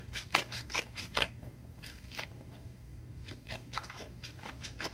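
Pineapple-shaped squishy stress balls squeezed by hand, giving short crunchy squelches: a quick run of them in the first second and a half, two more a little later, then another run near the end.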